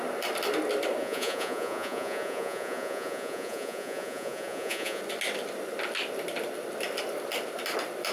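Buttons of a handheld game controller clicking in quick, irregular presses, coming more often in the second half, over a faint steady room hiss.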